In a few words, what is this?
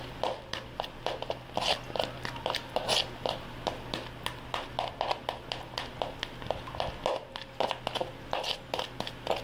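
spoon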